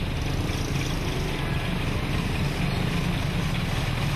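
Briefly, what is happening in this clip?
Road traffic on a flooded road: engines of cars, motorcycles and a tractor running steadily as they wade through the water.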